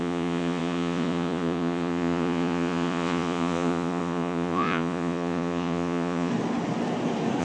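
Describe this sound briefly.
A line of police cars and SUVs rolling slowly past one after another, a steady drone of engines and tyres, with a few faint voices of onlookers.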